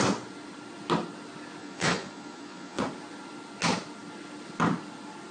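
A ball being bounced and hit over and over, seven sharp smacks evenly spaced about once a second, alternating louder and softer.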